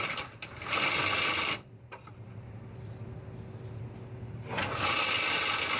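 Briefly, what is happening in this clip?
Ryobi 18-volt cordless drill spinning a rusted 5/16 in. carriage bolt against a hacksaw blade held still on its threads. A steady motor hum runs throughout.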